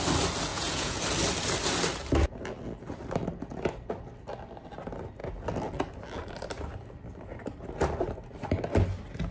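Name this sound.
packaging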